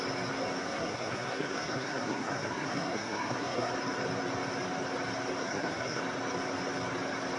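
Metal lathe running steadily while a drill bit in the spinning headstock bores into a workpiece held in the tailstock, with cutting oil flooding the cut: an even machine hum with a few steady tones.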